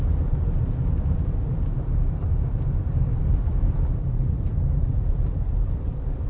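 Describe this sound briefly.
Car driving along city roads: a steady low rumble of engine and tyre noise.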